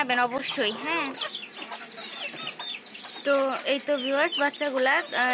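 A brood of young chicks peeping and cheeping continuously, many short wavering calls overlapping.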